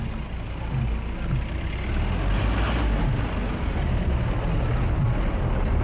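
Engine of a four-wheel-drive jeep running as it crawls over a rough, rocky dirt road, with tyre and gravel noise and scattered low knocks from the bumps. A swell of hiss comes about two and a half seconds in, and the sound grows louder toward the end.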